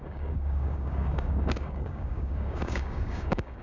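Horse trotting on a sand arena: a few sharp knocks over a steady low rumble, which fades shortly before the end.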